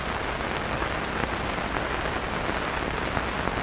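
Steady hiss with a few faint scattered crackles, the background noise of an old film soundtrack; no explosion or other distinct event is heard.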